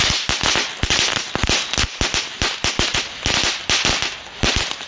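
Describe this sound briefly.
Winda 'Noisy Boys' ground firework going off, a dense, irregular stream of sharp crackles and pops over a hiss of burning composition.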